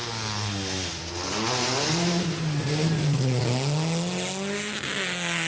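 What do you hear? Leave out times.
Rally car engine revving hard as the car drives through a shallow river ford.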